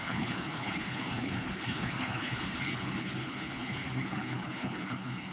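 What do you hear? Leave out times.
Twin Pratt & Whitney PW150A turboprops of a Bombardier Dash 8 Q400 airliner running at taxi power as it turns on the runway: a steady propeller drone with a turbine whine.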